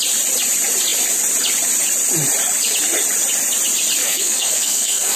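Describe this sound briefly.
Forest morning chorus: a steady high-pitched insect drone with quick, repeated chirping over it, and a few short low calls here and there.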